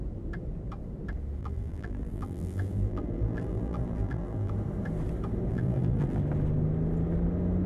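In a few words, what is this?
pickup truck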